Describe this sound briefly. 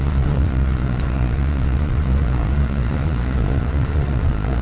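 Cabin noise of a JR Joban Line commuter train running along the line.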